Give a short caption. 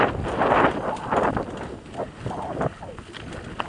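Mountain bike ridden fast downhill on a forest dirt singletrack: tyres on dirt and leaves, with the bike rattling over bumps and wind buffeting the helmet-camera mic.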